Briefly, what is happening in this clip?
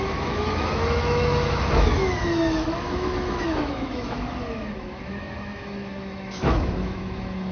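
A natural-gas roll-off truck engine idles.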